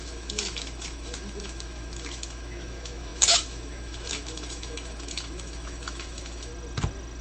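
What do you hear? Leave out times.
Trading cards and card-pack wrappers being handled.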